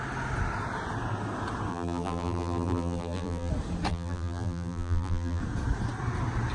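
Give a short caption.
Cars passing on the bridge roadway: a steady wash of road traffic.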